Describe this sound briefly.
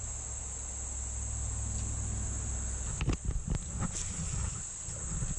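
Steady high-pitched drone of insects, under a low rumble that swells and fades. A few sharp clicks come through as a baitcasting reel is cast and retrieved.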